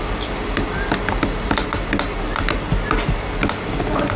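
Keypad buttons of an early Nokia mobile phone being pressed: an irregular series of about a dozen sharp plastic clicks.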